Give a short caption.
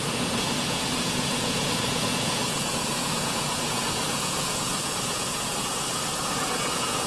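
MM2012A double belt sanding machine running, its abrasive belts sanding a round wooden rod carried through by a rubber feed wheel. It makes a steady, even noise, brightest in the high range, that holds at one level throughout.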